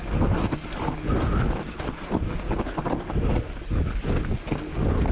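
A mountain bike being ridden fast downhill: wind buffeting the microphone over the rumble of tyres on rough trail, with frequent knocks and rattles from the bike over bumps.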